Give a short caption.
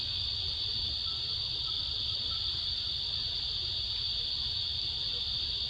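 Chorus of forest insects: a steady, high-pitched drone without a break, over a low rumble.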